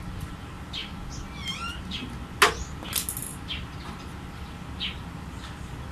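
Scattered short, high-pitched animal chirps and one brief curving call, with a single sharp click about two and a half seconds in, followed by a short scraping rustle.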